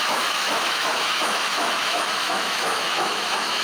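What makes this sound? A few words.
steam locomotive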